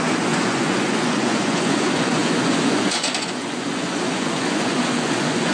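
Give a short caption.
Pea-hulling machine running steadily while purple hull peas are fed through it: a constant hum under a dense rushing rattle.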